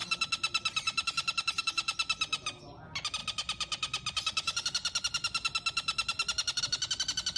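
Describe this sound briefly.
Oriental dollarbird (tengkek buto) calling.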